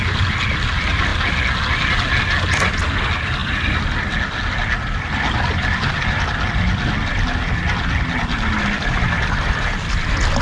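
Spinning reel being cranked to retrieve a lure, a soft rhythmic whir about three times a second, over steady low noise of the boat on the water.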